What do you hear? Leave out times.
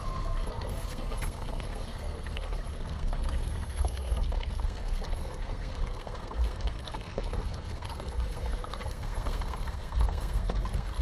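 Water running and trickling over a steady low rumble, with faint scattered ticks.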